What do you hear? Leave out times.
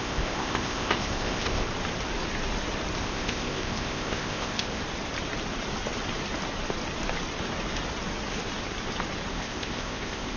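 Steady rain falling: an even hiss with scattered drops ticking through it.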